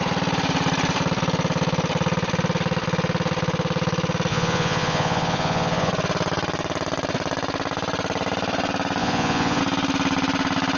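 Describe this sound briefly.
Predator 212cc single-cylinder OHV four-stroke engine, built as a mild race engine with a bigger cam, heavier valve springs and a ported head, running steadily through an open chrome header pipe.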